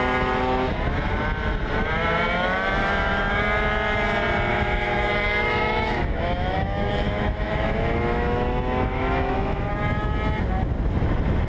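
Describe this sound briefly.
Gilera Runner FX scooter's two-stroke engine, bored out to 172 cc, heard from onboard at speed: the engine note rises and dips several times.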